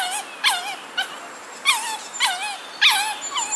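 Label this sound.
dog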